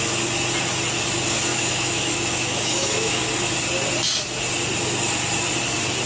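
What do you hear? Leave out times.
Electric spindle-sanding machine running steadily, its abrasive wheels rubbing along a rotating turned wooden spindle over a constant motor hum. Three short sharp knocks stand out.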